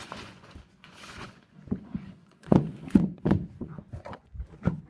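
Handling sounds from a box of foil-wrapped chocolates. A short rustle about a second in, then a run of sharp knocks and taps over the next two seconds.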